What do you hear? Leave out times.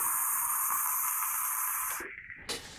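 A draw on the MSM Tech Phoebe dual-coil RDA with only its bottom airflow open.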